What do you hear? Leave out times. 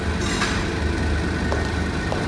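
Steady low background hum with a few faint clicks and several short rustling noises scattered through.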